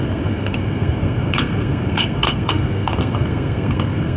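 Computer keyboard keys and a mouse button being clicked, about seven separate short clicks scattered through a few seconds of quiet room tone.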